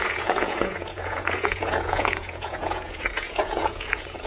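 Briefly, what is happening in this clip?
Mountain bike riding over a gravel and dirt trail: tyres crunching on loose stones and the bike rattling and clinking over the bumps.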